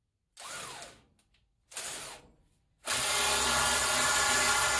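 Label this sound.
electric drill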